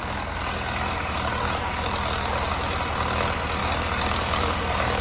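Diesel engines of two 4WD tractors, a Mahindra Arjun Novo 605 DI and a New Holland 3630 TX, running steadily under load side by side while pulling cultivators in four-wheel drive. A low, even engine drone grows slightly louder as they come closer.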